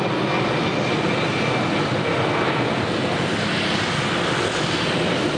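Boeing 787 Dreamliner's twin turbofan engines at climb power just after takeoff: a steady jet noise that holds at an even level.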